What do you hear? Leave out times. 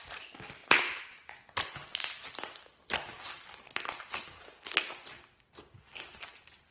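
Hands squeezing, kneading and stretching glossy slime, giving a quick run of wet crackles and clicks.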